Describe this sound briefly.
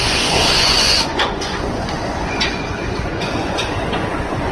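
KIRA KN40Vb vertical machining center running through an axle-flange cycle. It gives a continuous hissing spray.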